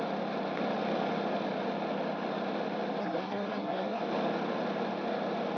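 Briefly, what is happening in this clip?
Steady engine and road noise of a vehicle driving along at an even speed, heard from on board.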